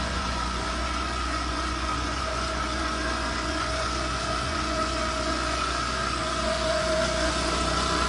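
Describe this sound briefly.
Small engine of an engine-driven 320-litre portable concrete mixer running steadily at idle, with a steady hum.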